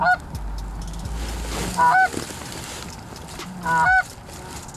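Three loud, short goose honks about two seconds apart.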